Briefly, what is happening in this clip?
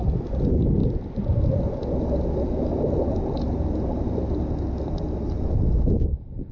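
Muffled underwater rumble and gurgling, as heard by an action camera inside its waterproof housing while it moves through the water.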